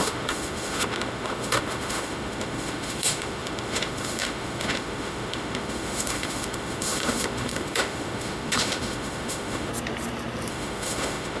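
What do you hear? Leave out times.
Rubber bands being stretched and wrapped around a small piece of cardboard, with scattered sharp snaps and taps as the bands hit the board, and light rustling of the cardboard.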